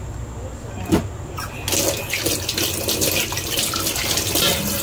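Tap water running into a stainless steel sink and splashing over hands rinsing a cleaned squid, starting about two seconds in. A single sharp click comes about a second in.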